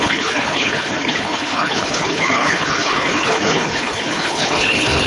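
Chicken curry simmering in a clay pot over a wood fire: a quiet, steady bubbling hiss.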